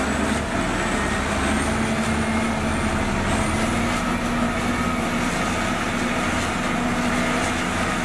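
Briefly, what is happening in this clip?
Diesel engines of heavy road-building machines running under work.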